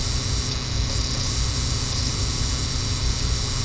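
Steady background hiss with a low hum underneath: the recording's noise floor, with no distinct event.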